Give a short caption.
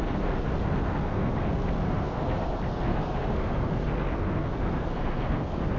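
Vehicle engine running steadily under wind noise on the microphone.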